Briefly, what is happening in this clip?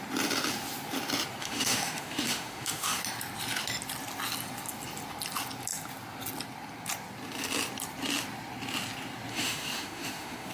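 Crunchy breakfast cereal being chewed close up.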